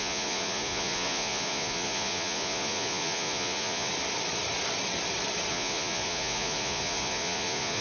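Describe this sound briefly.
Steady, even hiss of room tone and recording noise, with no distinct events.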